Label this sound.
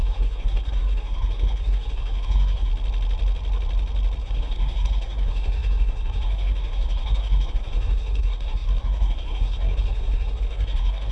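tractor engine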